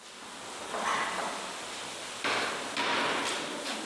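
Kitchen work at cooking stations: a steady hiss of food frying in a pan, with two sharp knocks of utensils against cookware about two and a half and three seconds in, the second the loudest, and a lighter one near the end.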